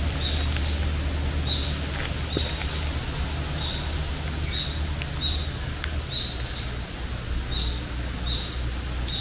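A bird calling faintly in short high notes, repeated about once or twice a second, some with a quick upturn, over a low steady hum.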